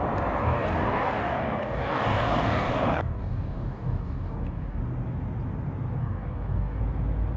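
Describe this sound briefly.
Vehicle noise.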